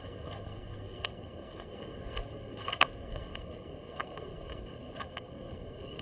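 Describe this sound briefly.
Footsteps on the wooden plank deck of a suspension footbridge.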